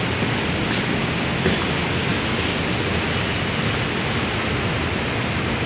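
Steady outdoor background hiss with faint, short high chirps from small birds repeating every half second or so, and a brief louder hiss near the end.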